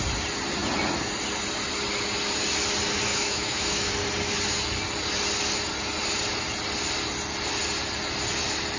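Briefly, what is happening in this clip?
Pressure washer running, its spray hissing steadily over a low engine rumble.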